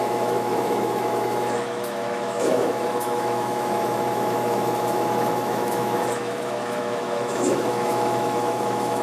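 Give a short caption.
A benchtop lathe is running while an inexpensive Chinese-made four-flute counterbore end mill cuts a counterbore for an M8 socket-head cap screw. It makes a steady machining whine.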